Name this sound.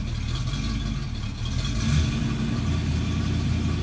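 car engine exhaust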